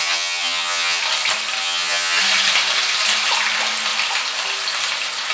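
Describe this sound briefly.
Onion paste sizzling hard as it fries in hot ghee and oil with whole spices in a kadai, a dense steady hiss that starts suddenly as the paste hits the fat.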